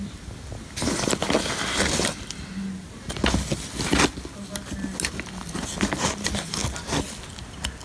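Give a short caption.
Sharp metal clicks and clacks from a small stainless multi-tool hatchet as its folding blades are handled and snapped shut into the wooden handle.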